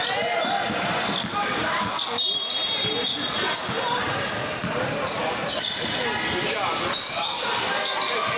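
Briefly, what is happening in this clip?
Live basketball game in a large, echoing gym: basketballs bouncing on the hardwood court under a constant mix of players' and spectators' voices, with a few brief high squeaks that sound like shoes on the floor.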